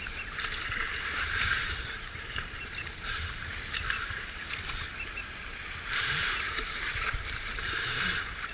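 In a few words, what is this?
river rapids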